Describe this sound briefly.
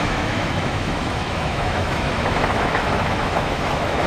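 Steam-hauled train rolling along the rails as it passes, a steady rumble that slowly fades.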